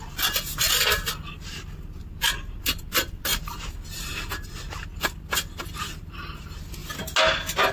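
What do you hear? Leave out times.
Galvanised perforated sheet-steel cable tray being bent and handled by hand on the floor: scattered metal scrapes, rubs and sharp clicks in short irregular clusters, with quiet gaps between them.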